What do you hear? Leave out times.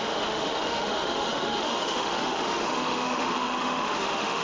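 Steady running noise of radio-controlled model vehicles.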